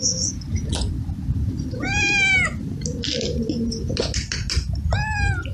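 Hungry stray cat meowing for food: two rising-and-falling cries about three seconds apart. Between them come a few sharp clicks, over a low rumble.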